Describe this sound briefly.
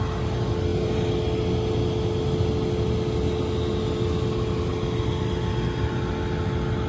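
Harvest machinery running steadily, a continuous engine-like drone with a steady hum over a low rumble.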